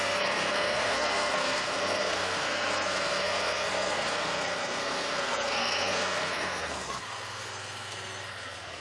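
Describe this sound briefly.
Yamaha Wolverine side-by-side's engine pulling loud and steady in four-wheel drive up a wet, slippery dirt hill.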